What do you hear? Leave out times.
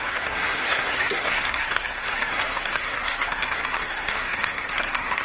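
Audience applauding.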